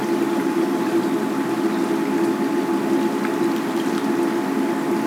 Ein leichtes leises Brummen - heima®t geislingen rohrach ende des wegs
Schon oft hier gestanden, am Ende des Wegs, denn die eigentliche Weiterführung ist einfach nicht mehr existent. Dafür wird man hier immer mit einem leichten leisen Brummen belohnt, welches der Teil der Rohrach hervorruft, welcher sich unter der Mühle hindurch schlängelt.
Ein kleiner Beitrag zum World Listening Day 2014 #WLD2014 #heima®t
heima®t - eine klangreise durch das stauferland, helfensteiner land und die region alb-donau